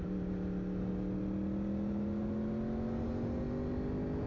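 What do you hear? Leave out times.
Four-cylinder sport bike engine heard from the rider's seat while riding. Its revs climb and fall several times as the throttle is opened and eased.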